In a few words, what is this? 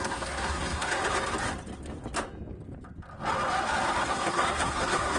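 starter motor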